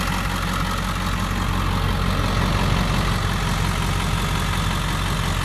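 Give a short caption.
A 2002 Ford F250's 7.3-litre Power Stroke turbo-diesel V8 idling steadily.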